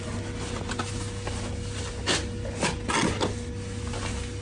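Cardboard boxes being handled on metal shelving: a few short scrapes and knocks a little past halfway, over a steady low hum.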